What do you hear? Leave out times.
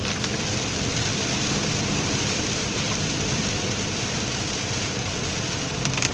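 Heavy rain falling on a moving car's windshield and roof, heard from inside the cabin as a steady hiss over the low hum of the car's engine.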